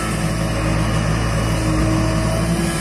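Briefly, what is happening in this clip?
JCB 3DX backhoe loader's diesel engine running steadily while the backhoe digs soil and loads a tipper truck. Its even hum changes briefly a few times.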